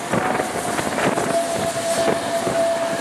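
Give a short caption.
A narrow-gauge steam tank locomotive hauling vintage carriages past.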